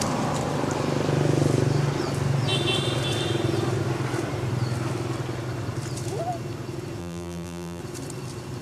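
A motor vehicle's engine running as it passes, a steady low hum that is loudest about one and a half seconds in and then slowly fades. A brief high chirp sounds about two and a half seconds in.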